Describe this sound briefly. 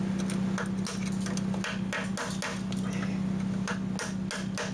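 A screwdriver tapped against the steel heater box of a 1971 VW Beetle to chip off the old, stuck exhaust gasket.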